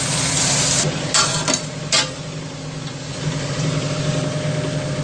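Meen kulambu (fish curry) at a full boil in a clay pot, bubbling, with a steady low hum underneath. About one and a half to two seconds in, the steel plate lid clinks three times as it is lifted off.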